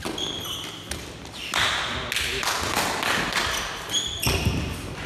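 Sneaker squeaks and a quick run of sharp taps on a sports-hall floor, echoing in a large hall, from players moving and kicking in a footbag net (lábtoll-labda) game. The taps come about two to three seconds in, about three a second.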